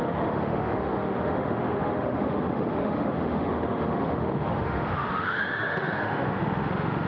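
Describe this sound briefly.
Rental go-kart engine running under throttle as the kart laps. Its pitch rises and falls through the corners, with short tyre squeals.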